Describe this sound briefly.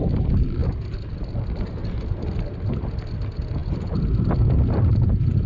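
Wind buffeting the microphone of a moving bicycle, a low rumble that swells and eases in gusts, over the noise of the tyres rolling on asphalt.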